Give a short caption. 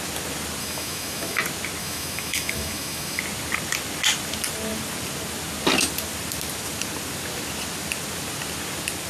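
Sharp plastic clicks and taps from eyeshadow compacts being handled and snapped open, about half a dozen spread out.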